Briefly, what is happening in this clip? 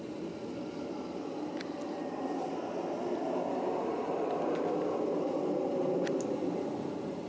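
Passenger train in motion, heard from inside the carriage.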